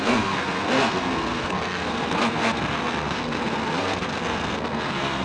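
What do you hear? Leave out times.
Dirt bike engine heard from a handlebar-mounted camera, revving up and falling back over and over as the bike rides a rough trail, with wind noise and knocks from bumps.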